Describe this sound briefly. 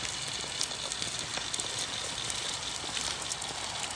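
Power wheelchair rolling along a concrete sidewalk: a steady rumble of tyres and drive motors with a few faint clicks.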